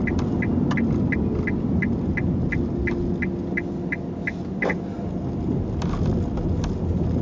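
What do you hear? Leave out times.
Tyre and road rumble inside a Nissan Leaf electric car, fading as the car slows.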